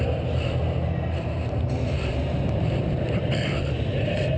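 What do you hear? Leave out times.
Steady low rumble with rustling: handling and movement noise on a helmet-mounted external microphone as the player walks.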